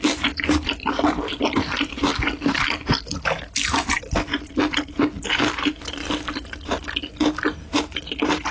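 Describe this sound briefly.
Close-miked eating of spicy seafood ramyeon.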